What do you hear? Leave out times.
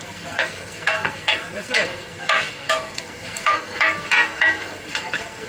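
Metal spatula striking and scraping a flat metal griddle, chopping and mixing chicken and onions frying in oil.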